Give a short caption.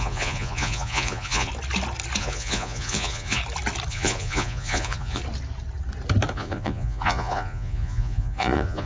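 Liquid trickling and splashing over a low rumble.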